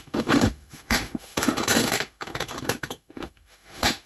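Plastic toolbox being handled and latched: tools rattling, the case knocking, and two sharp snaps of its metal latches, about a second in and near the end.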